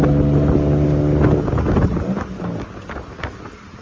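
Tuk-tuk engine running at a steady pitch, with rattling clicks. About halfway through the engine note drops away, leaving quieter road and wind noise.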